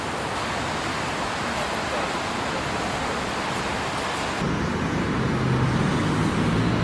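Fountain water jetting and splashing down into its basin, a steady hiss of falling water. About halfway through a low steady hum joins it, and both cut off suddenly near the end.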